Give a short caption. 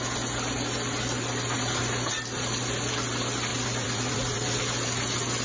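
Potatoes boiling hard in a stainless steel stockpot, water bubbling and churning steadily.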